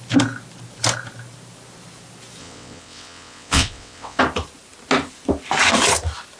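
A knock as a piece of fruit is set down in a wicker basket, and a lighter click soon after. Then a paper shopping bag is handled: short rustles and taps, and a longer rustle as a box is slid out of the bag.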